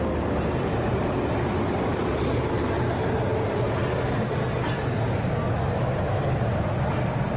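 A passenger train running, heard from its open coach doorway: a steady rumble of wheels on rails mixed with the rush of air through the open door.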